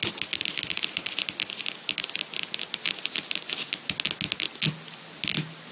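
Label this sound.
fingernail tapping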